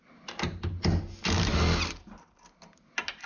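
Cordless impact driver with a socket extension spinning 10 mm nuts off a truck's side-mirror mounting studs, running in several short bursts, the longest a little over a second, with small clicks between.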